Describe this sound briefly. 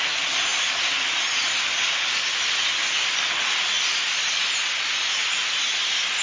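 A huge flock of birds calling all at once: a dense, steady chatter of countless overlapping chirps.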